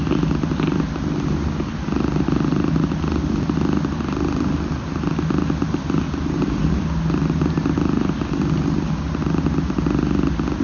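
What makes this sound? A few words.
cat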